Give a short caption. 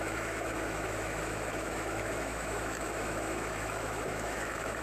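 Outboard motor of an inflatable boat running steadily at slow trolling speed, an even hum, with water rushing past the hull.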